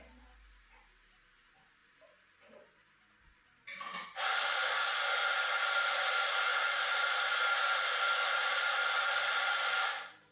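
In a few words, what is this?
coffee grinder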